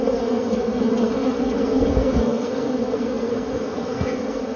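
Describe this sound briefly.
Honeybees buzzing close around the mouth of their dug-open underground nest: a steady low hum from bees called fierce at this nest.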